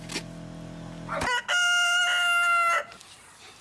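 A steady low hum cuts off abruptly about one and a half seconds in, then a rooster crows loudly once, a long held call of a little over a second that falls slightly at the end.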